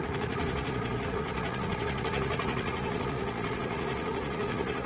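Handi Quilter Capri stationary longarm quilting machine stitching steadily in manual mode, its needle running at a constant speed with a rapid, even rhythm of strokes. The running sound is really nice and quiet.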